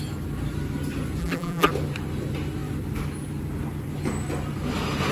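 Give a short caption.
Steady low hum of restaurant background noise.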